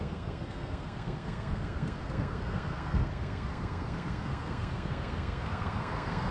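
Wind buffeting the microphone of a camera riding on a moving bicycle, a steady low rumble, with street traffic heard under it.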